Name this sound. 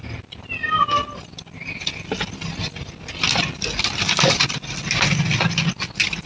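cat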